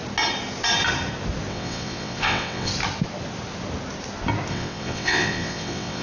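Metal fork and knife clinking against a glass baking dish and a ceramic serving plate while pieces of roast lamb are lifted out: about six separate light clinks, the loudest near the end.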